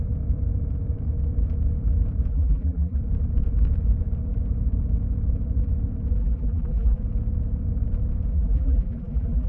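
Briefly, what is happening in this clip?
2023 BMW R1250RS's boxer-twin engine running under way, heard muffled from a recorder inside the rear seat bag.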